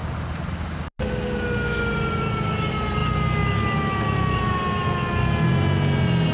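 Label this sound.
police motorcycle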